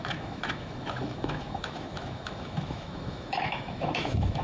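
Light metallic clicks and clinks of a steel wrench on the compressor pump's fittings as a nut is snugged down, with a few louder clinks about three and a half seconds in and a low thud near the end.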